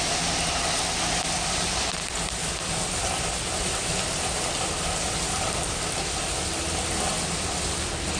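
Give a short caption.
Steady rain falling on pavement.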